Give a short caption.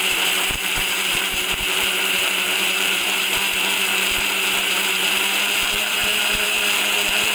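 Preethi mixer grinder running steadily, grinding coconut, green chillies and garlic with a little water into a thick chutney.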